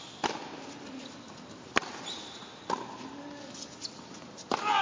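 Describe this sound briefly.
Tennis ball bounced on a hard indoor court before a serve, a series of sharp single knocks at uneven gaps, with faint voices from a hushed arena crowd between them.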